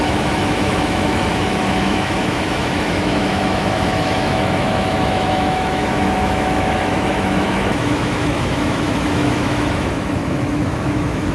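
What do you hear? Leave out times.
Steady drone and hum of a Kannegiesser continuous batch (tunnel) washer line and other industrial laundry machinery running.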